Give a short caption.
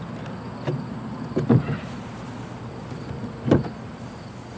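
A wooden access panel on the side of a chicken coop being pulled loose and lifted off, giving a few sharp knocks and scrapes.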